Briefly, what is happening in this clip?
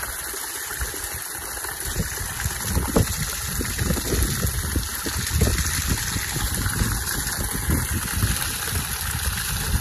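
Water gushing from a spout into the mouth of a plastic jerrycan, splashing onto the stones around it as the can fills.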